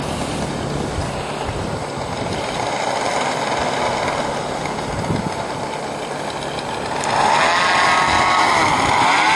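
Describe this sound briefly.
Propeller motors of a large remote-controlled camera blimp running overhead.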